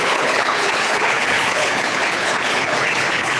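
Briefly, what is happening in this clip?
A large audience applauding steadily without a break.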